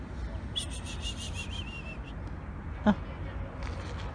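A small bird calling in the background: a rapid run of repeated high chirping notes, starting about a second in and lasting about a second and a half.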